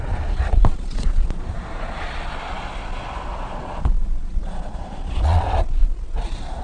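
Felt-tip marker scratching across sketchbook paper in several separate strokes, with dull low bumps from hands on the pad.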